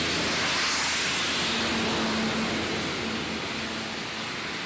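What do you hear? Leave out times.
Class 37 diesel locomotive, its English Electric V12 engine working, hauling an inspection saloon past at close range.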